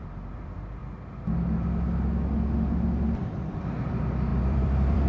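Heavy truck engine running steadily with a deep rumble, growing louder about one and a half seconds in.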